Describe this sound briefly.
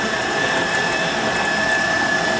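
Stand mixer switched on and running on high with a wire whisk, whipping honey: a steady motor whine.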